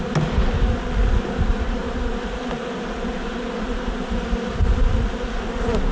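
Honeybees buzzing from an open hive full of bees, a steady hum, with a single sharp click about half a second in. Near the end a bee flies close past.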